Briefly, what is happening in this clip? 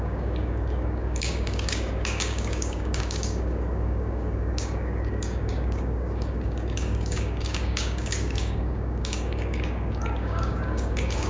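Scattered small clicks and crackles of a monkey grooming a baby monkey, picking through its fur and knitted clothes with its fingers and mouth, over a steady low hum.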